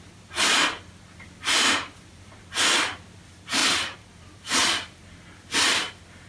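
A man's sharp, forceful breaths out, about one every second (eight in all), timed to each switch of the legs in the Pilates single-leg stretch.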